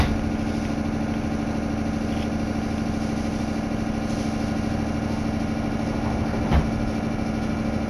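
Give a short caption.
Electric commuter train hums steadily while standing.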